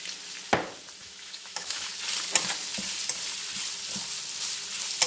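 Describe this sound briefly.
Ground beef and onions sizzling in a nonstick frying pan as a wooden spatula stirs and scrapes them, with scattered knocks of the spatula against the pan.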